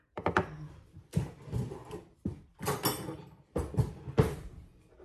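Handling noises from a glass jar and the phone recording it: a run of short rustles and knocks as the jar is set down on the table and the phone is moved about.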